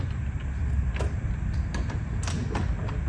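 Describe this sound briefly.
Metal cabinet tray being shifted and settled onto L-track studs.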